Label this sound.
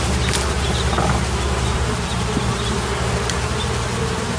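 honeybee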